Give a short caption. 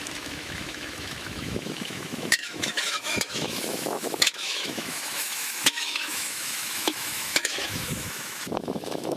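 Chicken masala frying and sizzling in a large kadai.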